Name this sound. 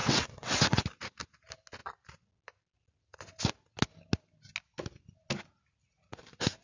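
nest box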